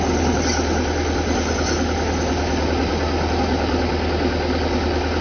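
Combine harvester's diesel engine idling steadily, a low, even hum.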